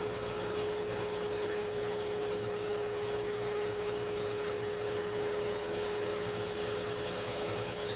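Stationary thickness planer cutting a cupped rough-sawn board on its first pass, a loud steady hum with a strong held tone while the cutterhead is in the wood. The tone drops away near the end as the board clears the cutterhead. On this first pass the knives take wood only from the high middle of the cupped face.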